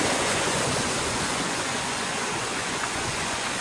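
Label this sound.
stream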